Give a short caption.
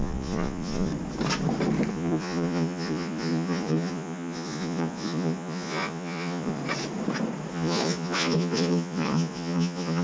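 Bar clamps being tightened by hand on a glued-up white oak panel: scattered clicks, ticks and scrapes from the clamp screws, the metal clamp heads and the wood being handled.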